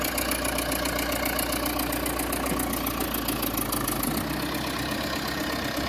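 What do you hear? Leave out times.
1992 JCB 214 backhoe loader's diesel engine idling steadily, with a few sharp clicks.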